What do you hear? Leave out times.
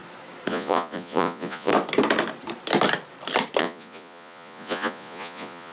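Pro Series 2 sport stacking cups clacking as they are quickly upstacked into three 3-cup pyramids and downstacked on a stacking mat: rapid plastic-on-plastic clicks in several quick flurries with short pauses between them.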